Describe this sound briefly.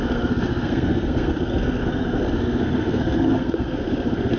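Dirt bike engine running under load on trail, its revs rising and falling repeatedly as the throttle is worked through the turns.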